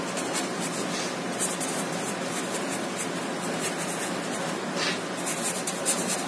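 A pen scratching across paper as a line of words is written by hand, in short runs of strokes with brief pauses between them.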